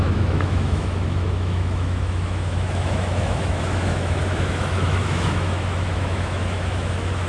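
Wind rumbling on the microphone over the steady wash of sea waves against breakwater rocks.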